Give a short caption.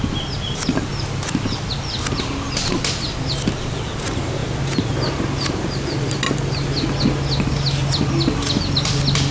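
Chickens calling: rapid, high, falling peeps repeat throughout.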